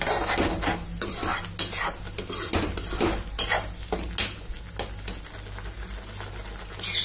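Slotted metal spoon stirring and scraping a thick onion-tomato masala paste frying in ghee in a metal kadhai, with a faint sizzle underneath: the masala being roasted (bhuna). The scrapes come irregularly, about one a second, and thin out about four and a half seconds in.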